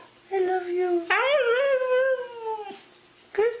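Husky vocalizing in a long, wavering howl-like "talk" that jumps up in pitch about a second in and trails off near three seconds. A second call starts just before the end. This is the dog answering her owner's repeated "I love you" with her own howling "I love you".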